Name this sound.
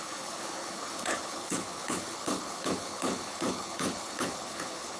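hammer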